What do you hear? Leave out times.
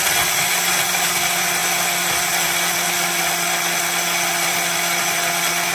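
Oudisstech (Mamicooker) cordless rechargeable blade coffee grinder running, its stainless steel blade grinding coffee: a steady motor whir.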